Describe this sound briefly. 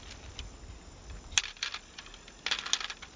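Tent pole sections clinking and clicking as shock-corded poles are unfolded and snapped together.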